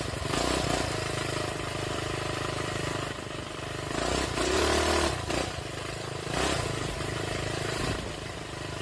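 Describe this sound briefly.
Minibike's small engine running under way on a dirt trail.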